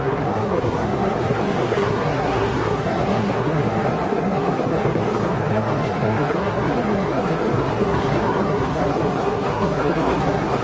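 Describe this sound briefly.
Inside the cabin of a moving Sunwin city bus: steady engine drone and road noise.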